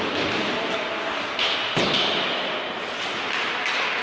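Ice hockey play in a rink: several sharp knocks of sticks, puck and boards, with a hard one about two seconds in, over a steady hiss.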